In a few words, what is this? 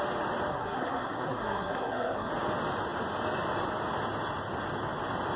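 freight train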